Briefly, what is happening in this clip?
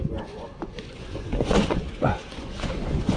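Mountain bike rolling over a rocky, leaf-covered trail: tyres crunching through leaves and over rock, with frequent clicks and rattles from the bike and a low rumble of wind on the microphone.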